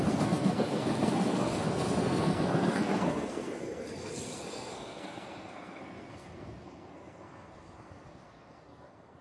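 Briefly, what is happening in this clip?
An MBTA Blue Line 0700-series electric subway train passing beneath a footbridge, its wheels clicking over the rails.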